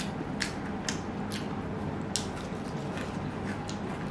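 Eating sounds of people chewing fried cutlets: irregular short, wet mouth clicks and smacks, about two a second.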